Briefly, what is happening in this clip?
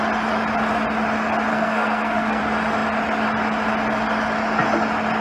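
Handheld gas torch burning steadily, its flame playing on cast iron to preheat a stove leg joint before welding, with a steady hum underneath.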